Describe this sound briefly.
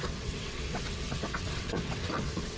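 Sliced onions frying in olive oil in a stone-coated pot, stirred briskly with a spatula: a steady low sizzle under many quick, irregular taps and scrapes of the spatula against the pot.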